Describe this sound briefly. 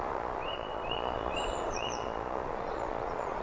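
Outdoor birdsong over a steady hiss.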